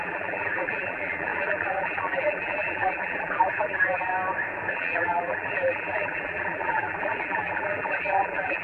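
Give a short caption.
A man's voice from a distant 11-metre CB station in England, received by long-distance skip and heard through the receiver's speaker: thin and tinny, carried over a steady bed of static and hiss. The receiving operator calls the signal really good and copies all of it.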